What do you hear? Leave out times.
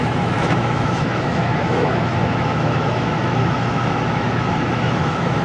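Steady drone of a gas-fired glassblowing glory-hole furnace and its burner blower.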